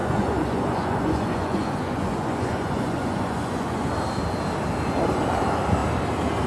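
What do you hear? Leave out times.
Radio-controlled Dynam Tiger Moth model biplane flying overhead: its electric motor and propeller give a steady, faint drone with a thin high whine.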